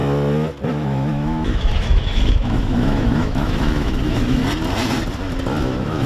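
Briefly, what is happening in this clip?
Enduro motorcycle engines revving hard, rising in pitch through the gears and dropping back again and again.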